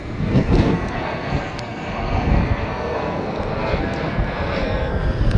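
Twin-engine Airbus A320-family jet airliner passing low overhead on final approach, gear down: a steady jet engine noise with a faint high whine over it and a swelling low rumble.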